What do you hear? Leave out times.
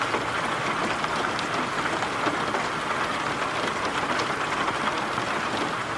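Steady, soft rain falling: an even hiss with a light patter of drops.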